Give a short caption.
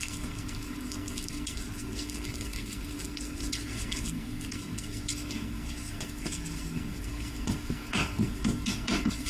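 A spatula tapping and scraping against a steel plate while pressing and smoothing sticky coconut burfi mixture into shape, in quick clusters of clicks.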